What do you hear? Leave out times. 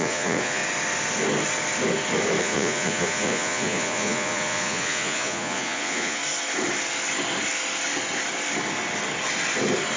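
Starq AWP 2.4 2400-watt electric pressure washer running: a steady motor-and-pump hum under the hiss of the water jet hitting a plastic stool and the concrete floor.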